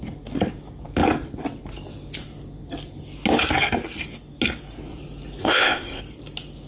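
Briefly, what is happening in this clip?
Someone eating from a plastic tub with a metal spoon: the spoon clinks and scrapes against the tub in irregular clusters, with slurping and chewing between.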